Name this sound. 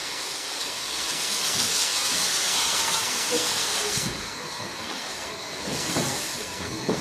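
steam locomotive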